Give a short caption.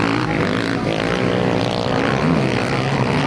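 Several motocross dirt bikes racing together, their engines revving, the pitches rising and falling against each other as the pack goes through the turn.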